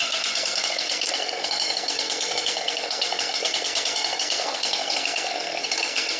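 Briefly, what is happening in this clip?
Two-stroke chainsaw revving up and running at full throttle as it cuts into an ash trunk, its pitch sagging a little under load.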